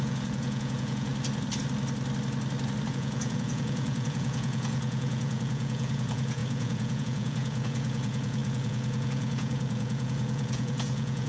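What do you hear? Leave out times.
Diesel railcar running along the track, heard from beneath the carriage beside the wheels: a loud, steady engine drone with occasional faint ticks from the wheels on the rails.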